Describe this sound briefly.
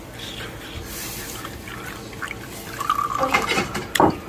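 Soju poured from a glass bottle into a glass tumbler.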